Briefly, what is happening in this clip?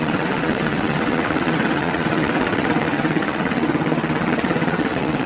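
MH-60 Seahawk helicopter sitting on deck with its rotors turning: a steady, even turbine and rotor noise.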